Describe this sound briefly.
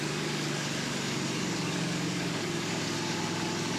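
Wood-Mizer LT15 bandsaw sawmill running steadily, its band blade sawing through a hard maple log.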